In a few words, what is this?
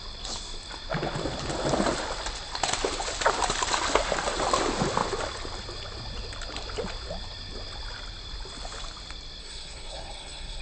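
fish splashing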